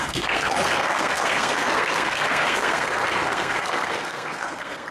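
Audience applauding at the end of a talk, breaking out just after the start and slowly dying away toward the end.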